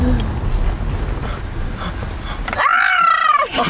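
Low rumble of a car cabin on the move, then about three seconds in a short, loud, warbling groan that sounds like Chewbacca.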